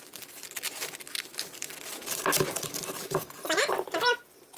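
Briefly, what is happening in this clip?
Hands threading a nylon strap through the slots of a semi-rigid tactical-cloth Molle panel and around a hatchet handle: scattered rustling, crinkling and short scratchy rips of fabric.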